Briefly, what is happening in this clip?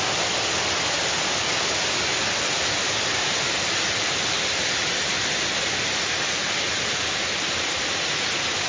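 Water pouring over a curved stone dam spillway and crashing into the pool below: a steady, loud rush of falling water.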